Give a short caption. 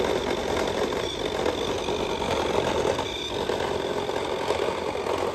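Small electric motor and gears of a toy RC car running flat out with its wheels spinning in place, a steady whirring whine with a rattle.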